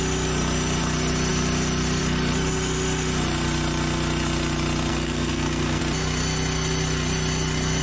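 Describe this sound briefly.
Briggs & Stratton 6.5 HP petrol engine running steadily, driving the hydraulic pump of an 18-ton log splitter.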